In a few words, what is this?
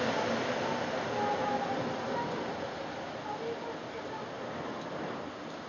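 background noise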